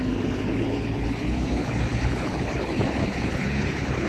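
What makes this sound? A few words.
truck engine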